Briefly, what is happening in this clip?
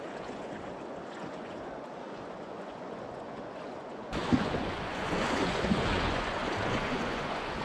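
Rushing river water and paddle splashes around a whitewater kayak, with some wind on the microphone.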